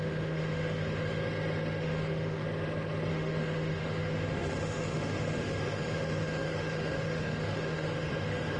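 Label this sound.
milling machine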